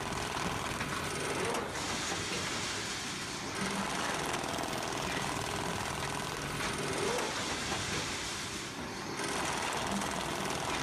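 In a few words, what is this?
bag sewing machine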